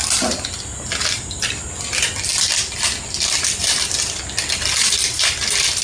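Dry, irregular crinkling and crackling as a small food item is peeled and unwrapped in the hands. The crackles grow denser from about one and a half seconds in.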